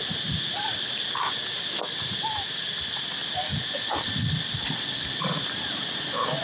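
Baby long-tailed macaque giving short squeaks and coos, several scattered through, over a steady high drone. There is one sharp click a little over one and a half seconds in.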